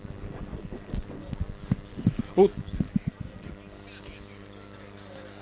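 A lull in the commentary track: a steady low electrical hum with scattered faint knocks and clicks. A man makes a short "uh" about two and a half seconds in.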